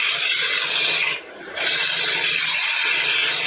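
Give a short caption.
Bowl gouge cutting the inside of a spinning wooden bowl on a lathe.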